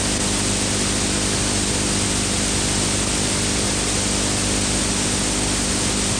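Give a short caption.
Steady hiss with a low electrical hum and nothing else: the background noise of a transfer of a film that has no soundtrack.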